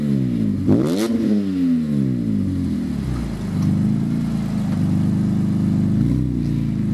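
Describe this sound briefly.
2006 BMW M3's 3.2-litre inline-six revving through a custom Magnaflow straight-pipe exhaust while parked.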